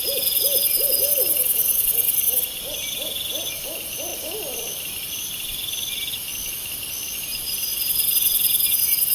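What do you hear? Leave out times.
An owl hooting.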